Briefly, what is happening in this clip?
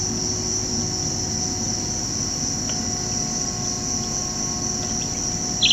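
A steady, high-pitched chorus of chirping insects, with faint scattered chirps above a low outdoor rumble.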